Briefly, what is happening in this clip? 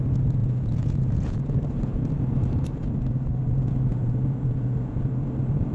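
Truck's diesel engine running steadily, heard from inside the cab while driving, with road noise and scattered light clicks and rattles.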